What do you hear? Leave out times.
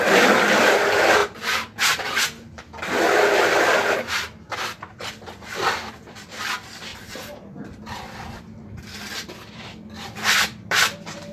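Hand float rubbing freshly applied scratch-textured render (Reibeputz) on a wall: a continuous gritty scraping as the grains of the render are dragged across the surface.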